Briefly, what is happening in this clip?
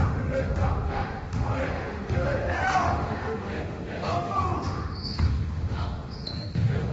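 Basketball game on a hardwood gym floor: a basketball dribbled in repeated thumps, sneakers squeaking, and voices of players and spectators over it, echoing in the large hall.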